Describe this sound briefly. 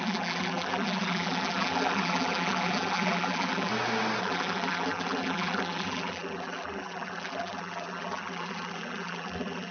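NutriBullet countertop blender running steadily, blending a green smoothie, with a strong motor hum under the whir.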